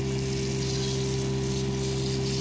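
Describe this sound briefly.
A garden hose spraying water onto a chrome-plated steel hubcap and the wet pavement beneath it, a hiss under a louder steady mechanical hum that does not change throughout.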